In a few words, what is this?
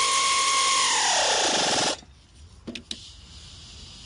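air ratchet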